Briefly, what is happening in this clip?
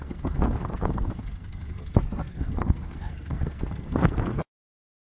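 Indistinct voices of people over a loud, rumbling noise that goes on throughout.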